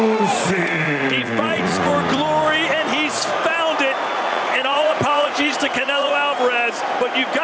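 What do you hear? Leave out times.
A ring announcer's amplified voice echoing through the arena, drawing out the new heavyweight champion's name in long held notes.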